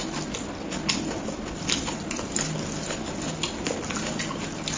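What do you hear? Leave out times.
Close-up eating sounds of rice and chicken curry eaten by hand: wet chewing and lip smacks in irregular sharp clicks, with the squish of curry-soaked rice being mixed between the fingers.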